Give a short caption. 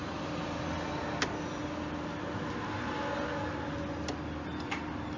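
Steady mechanical hum with a constant tone, and a couple of faint clicks as sensor wires are worked loose from a VFD's terminal block.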